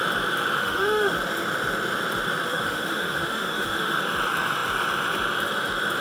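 Handheld propane torch burning at full flame with a steady, unbroken hiss as it plays against an aerogel-foam sleeve.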